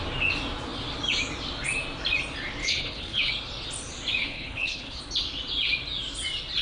Melville, Johannesburg, South Africa - Pre-dawn to dawn at The Wedgwood in Melville, Johannesburg
While waiting to go to Limpopo, South Africa to stay in a reserve for 2 weeks as part of Francisco Lopez's & James Webb's 'Sonic Mmabolela' residency I have been staying at the Wedgwood in Johannesburg. On my first night there I was exhausted from not getting any sleep on the 15 hour flight from Sydney, Australia so I went to bed at 8pm and woke up at 4am. And since I was up early I thought I would record the dawn chorus outside my room. I think it is mainly some species of weaver bird that is calling with some ravens in the background occasionally. I think!
The recording stars when it was pitch black and ends after the light as emerged.
Recorded with a pair of Audio Technica AT4022's and an Audio Technica BP4025 into a Tascam DR-680, with the two different mic set ups about a metre apart.